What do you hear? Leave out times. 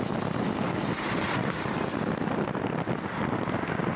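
Wind buffeting a bicycle's handlebar-mounted camera microphone while riding, a steady rushing noise with frequent crackles and knocks from the ride.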